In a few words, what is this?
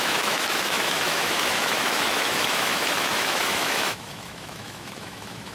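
rain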